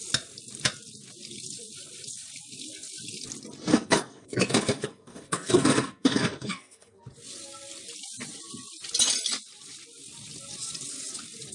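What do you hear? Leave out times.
Water running from a kitchen tap into a stainless-steel sink as washed pans and a plastic bowl are rinsed under it, with clatters of metal cookware knocking against the sink and each other.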